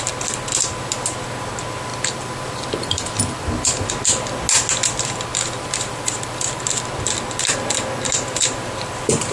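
Small screwdriver undoing the screws that hold the motor in a Trackmaster toy engine's plastic chassis: irregular light clicks and ticks as the driver works the screws and the plastic parts are handled.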